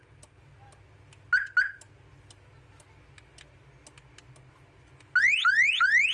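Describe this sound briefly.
Redline 30 W car alarm siren, set off from its key-fob remote. It gives one short chirp.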